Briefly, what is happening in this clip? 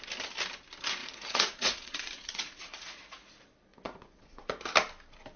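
A cardboard trading-card hanger box being torn open and a cellophane-wrapped pack of cards crinkling as it is handled by gloved hands, in two long spells of crackling with scattered sharp taps and clicks between.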